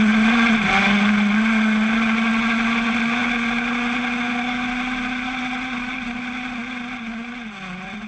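85 cc two-stroke crosskart engine held at steady high revs, with short dips in pitch about half a second in and again near the end. The sound fades out gradually.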